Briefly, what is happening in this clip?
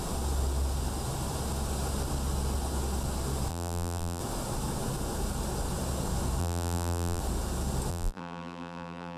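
AC-130 gunship's four turboprop engines running, heard inside the cockpit as a loud, deep drone.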